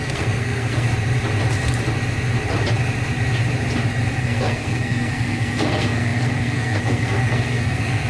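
A steady low hum with a faint thin tone above it, broken by a few light clicks, the clearest about six seconds in.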